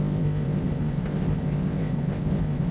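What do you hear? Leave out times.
Tractor engine running steadily under load in the hayfield, a low even hum.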